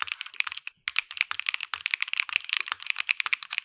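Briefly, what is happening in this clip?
Fast, continuous typing on a Hibiki 65% mechanical keyboard with lubed Greenjacket linear switches, a polycarbonate plate, an aluminium top case and GMK Soyamilk keycaps, the keystrokes clacking in quick succession.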